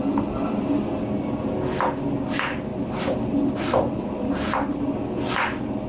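Kitchen knife chopping apple into chunks on a bamboo cutting board: about six sharp knocks of the blade on the wood, roughly one every second, starting about two seconds in.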